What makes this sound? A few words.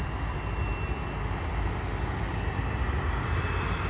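floatplane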